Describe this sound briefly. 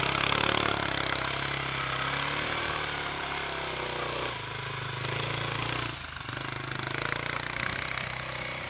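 Kymco MXU ATV engine running under load as the quad ploughs and slides through deep snow, its revs rising and falling, loudest a few times.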